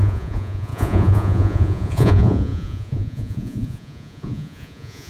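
A few knocks and bumps about a second apart, the loudest a sharp knock about two seconds in with a brief ring after it, then a faint tap later.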